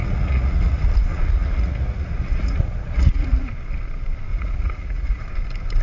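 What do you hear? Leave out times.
Downhill mountain bike rolling fast over a dirt trail: wind buffeting the action-camera microphone as a steady rumble.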